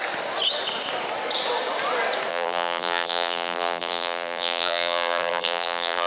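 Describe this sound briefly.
Indoor basketball game: a ball bouncing on a hardwood court and short sharp knocks of play, under steady, indistinct chatter from players and spectators in a large hall.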